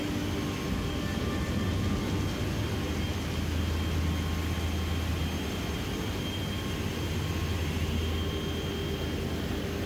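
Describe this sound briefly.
HOMAG SAWTEQ B-300 panel saw and its workshop machinery running: a steady, even whir of motors and moving air, with a faint high whine over a low hum.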